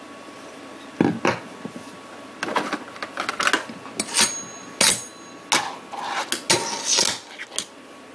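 Irregular sharp clicks and knocks from a small metal fingerboard rail and its legs being handled and set down on a wooden desk. One knock about four seconds in rings briefly.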